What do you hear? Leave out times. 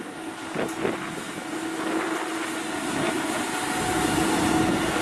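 DB class 245 diesel locomotive pulling a train out of the station, its engines giving a steady drone.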